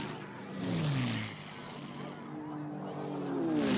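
Low-flying WWII propeller fighter planes passing overhead, twice, the engine pitch falling as each one goes by; the second pass is the louder, near the end.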